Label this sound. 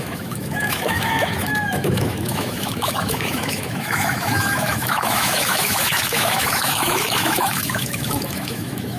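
water splashing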